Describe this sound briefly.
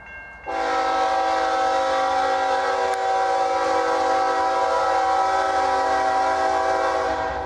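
Norfolk Southern freight locomotives approaching.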